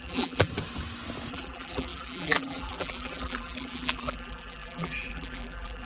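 A handful of sharp clicks and knocks from tools and plastic trim being handled during dashboard removal on a car, over a steady hum that sets in about half a second in.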